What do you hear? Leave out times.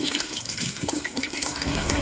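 Rinse water pouring and splashing from a small glass aquarium as it is tipped over a sink to drain it after washing the gravel.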